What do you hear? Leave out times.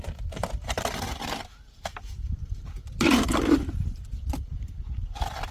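Steel shovel scraping and slapping wet mortar onto a course of concrete blocks in several strokes.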